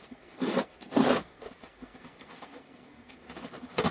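Packing tape on a cardboard box being slit with a knife: two short rasping strokes about a second in, some faint scrapes, then a sharper tear near the end as the flaps are pulled open.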